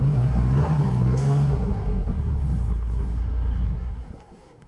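Motorcycle engine running, its pitch rising and falling with the throttle, then dropping away abruptly about four seconds in.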